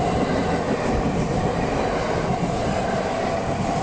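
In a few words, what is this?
train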